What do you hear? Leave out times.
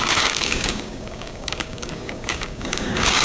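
Rustling and scratching of a Hollytex spun-polyester sheet and a wet paper comic cover being handled and smoothed by hand on a cutting mat.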